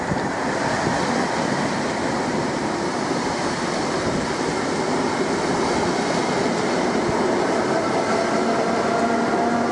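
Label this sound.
train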